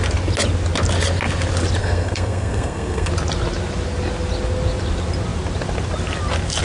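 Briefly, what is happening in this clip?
Close-up eating sounds: chewing and crunching of raw vegetables and boiled chicken, with scattered sharp snaps and clicks as stems are broken and food is handled on metal trays.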